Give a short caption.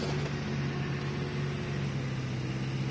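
An engine running steadily.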